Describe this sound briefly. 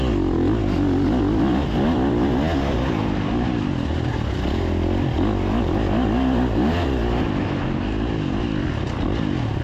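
Dirt bike engine revving up and down with the throttle while riding.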